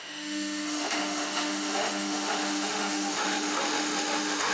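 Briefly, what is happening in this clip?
Samsung Ecobubble WF1804WPU front-loading washing machine tumbling its wash: the drum motor gives a steady hum while the wet laundry and water slosh and drop inside the drum.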